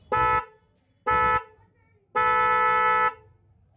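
Aftermarket Creta-type car horns, a disc horn and a snail horn wired together, sounded in two short blasts and then one long blast of about a second.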